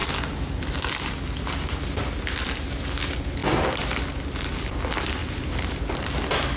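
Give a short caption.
Blocks of Cali Crush 'Plain Jane' gym chalk crushed and crumbled by hand: irregular gritty crunches and crackling as chunks break and powder is squeezed between the fingers, with a few louder snaps scattered through.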